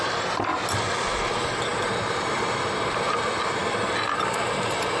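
A hand-held gas torch burning with a steady roar. There is a single sharp knock about half a second in, and light metallic clicks later as pliers work the tin-plate tank.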